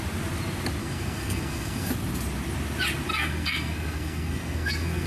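Steady low rumble of nearby motor traffic, with three short high chirps about three seconds in and another near the end.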